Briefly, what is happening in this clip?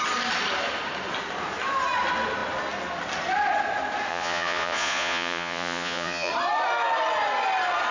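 Ice hockey game sounds in a rink: voices calling out over the play, with scattered knocks and clacks of sticks and puck.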